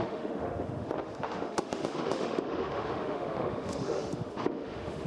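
Many fireworks going off: a steady background of distant bangs and crackling, with sharper, nearer bangs at irregular moments.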